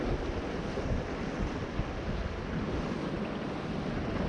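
Ocean surf washing against a rock ledge, with wind buffeting the microphone in a steady low rumble.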